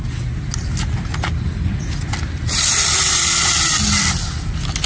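A few light clicks of plastic toy-car parts being handled and fitted together, over a steady low rumble, with a loud burst of hiss lasting about a second and a half near the middle.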